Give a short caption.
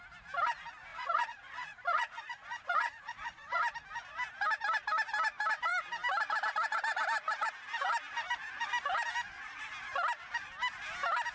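A large flock of snow geese calling overhead: a dense, continuous chorus of high, rapid honks, with a few Canada geese among them.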